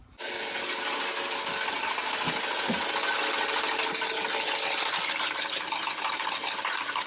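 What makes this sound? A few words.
tubing cutter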